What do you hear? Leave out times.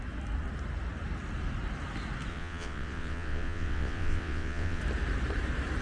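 Street ambience: a steady low rumble.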